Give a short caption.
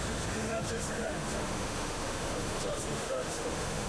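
Semi-truck's diesel engine running, heard from inside the cab as the truck moves slowly: a steady low drone.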